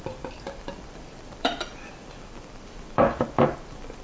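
Beer poured from a glass bottle into a drinking glass, faint splashing and clinking, then two sharp knocks of glass on a glass tabletop about three seconds in as the bottle is set down; the knocks are the loudest sounds.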